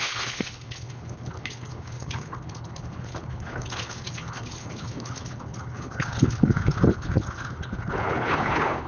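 Water from a leak pouring out of the ceiling in a sudden gush and splashing onto the walkway as a ceiling panel is pulled down, lasting about a second. Scattered taps and knocks follow, and a second short rush comes about eight seconds in.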